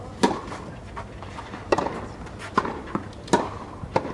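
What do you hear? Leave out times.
Tennis ball being struck by rackets and bouncing on the court during play.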